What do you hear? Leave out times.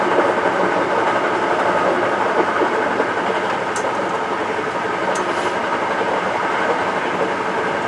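Hankyu 9300 series electric train running on the line, heard from inside the leading car: a steady rumble of wheels on rail with a few sharp clicks.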